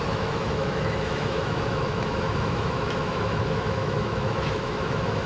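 Raw banana bajji deep-frying in a large kadai of oil over a gas burner: a steady low rush from the burner under the hiss and sizzle of the frying oil.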